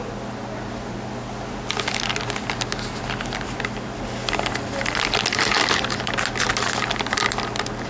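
Clear plastic packaging bag crinkling as it is handled, starting about one and a half seconds in and growing into a dense run of sharp crackles near the middle and end.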